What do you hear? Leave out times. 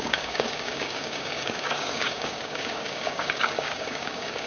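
Oil frying.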